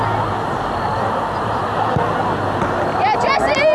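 A single sharp thud of a soccer ball struck for a free kick, a little over two seconds in, over steady open-field background noise. Players' shouts rise near the end.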